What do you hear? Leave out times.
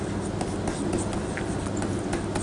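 Stylus tapping and scratching on a tablet surface while handwriting, heard as a scatter of faint irregular clicks over a steady low electrical hum.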